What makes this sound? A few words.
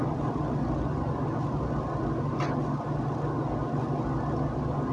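hum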